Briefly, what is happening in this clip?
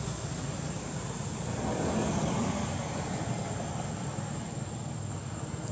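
Steady low outdoor rumble, like distant road traffic.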